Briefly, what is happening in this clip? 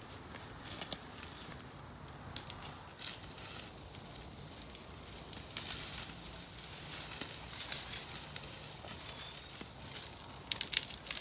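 Dry grass and underbrush being pulled up and torn by hand, in irregular bursts of crisp rustling and crackling.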